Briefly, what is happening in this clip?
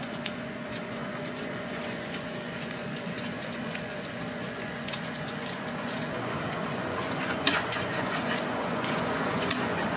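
Beaten egg and shredded cabbage sizzling on a hot flat-top griddle, a steady frying hiss with scattered crackles.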